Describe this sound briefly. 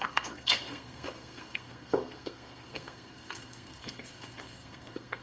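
Close-miked eating sounds from a seafood boil.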